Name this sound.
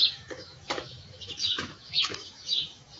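bird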